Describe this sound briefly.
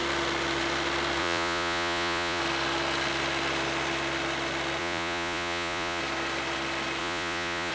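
Kioti CS2210 compact tractor's three-cylinder diesel engine running steadily at working speed, driving a PTO snowblower that is throwing snow.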